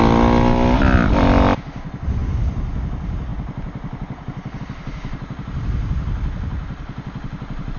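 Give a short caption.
Honda Grom's single-cylinder engine, fitted with a big bore kit, pulling with a steadily rising pitch as the bike accelerates.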